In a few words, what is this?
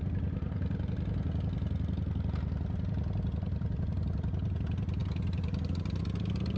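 motorcycle engine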